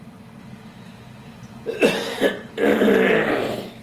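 A man coughs twice in quick succession about two seconds in, then clears his throat for about a second.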